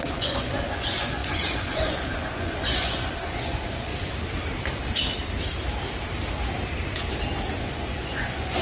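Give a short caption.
Insects keep up a steady, high, continuous drone, with a few faint short bird calls.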